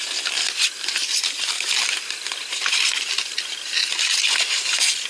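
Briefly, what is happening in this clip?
Folded paper collector's checklist being unfolded and handled, crinkling in scattered rustles and small clicks.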